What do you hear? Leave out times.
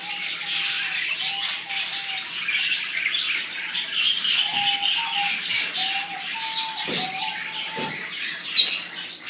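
Many caged birds chirping and squawking in a dense, continuous chatter, with several lower, drawn-out arching calls among them.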